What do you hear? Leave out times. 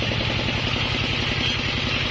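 Bandsaw mill running steadily, with a fast even pulsing and a low hum, its blade cutting through a sonokeling (Indonesian rosewood) log.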